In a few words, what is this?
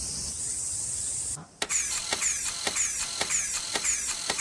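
cart wheel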